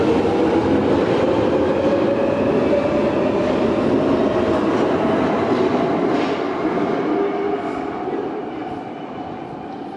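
London Underground 1996 stock deep-tube train departing, its GTO inverter propulsion whining in tones that slowly rise in pitch as it accelerates, over rumbling wheels on the rails. The sound fades from about seven and a half seconds in as the train goes into the tunnel.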